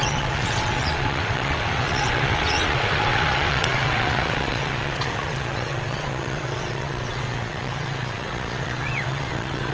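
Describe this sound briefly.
Twin-engine jet airliner's engines running: a steady noise with faint whining tones that slowly grows quieter. Small birds chirp now and then.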